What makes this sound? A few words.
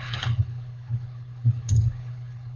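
computer mouse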